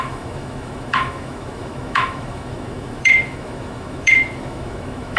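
Phone camera self-timer counting down: six short beeps about a second apart, the pitch stepping up after the third, with a lower, longer beep to finish.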